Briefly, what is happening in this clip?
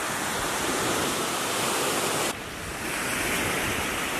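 Small waves breaking and washing up a sandy beach, with wind buffeting the microphone.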